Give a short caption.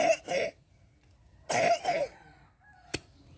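Scattered sharp knocks of a large knife striking through a carp onto a wooden chopping block.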